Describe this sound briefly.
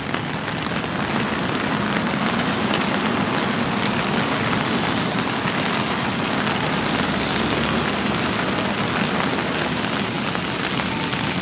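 Steady rain falling, a dense even patter.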